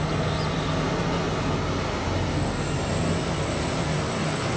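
BelAZ giant mining haul truck driving by: a loud, steady diesel engine drone with a thin high whine running over it.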